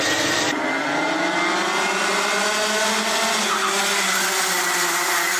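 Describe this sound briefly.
A pack of racing karts' two-stroke engines buzzing past, the pitches of several engines rising and falling together as they accelerate and ease off through the corners.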